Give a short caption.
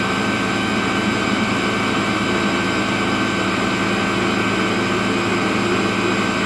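Stand mixer's electric meat-grinder attachment running steadily under load as it minces raw meat with herbs. It makes an even motor drone with several steady tones and does not change in pitch or level.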